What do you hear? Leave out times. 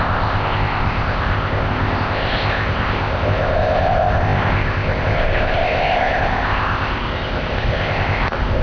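Light aircraft's piston engine running steadily at idle.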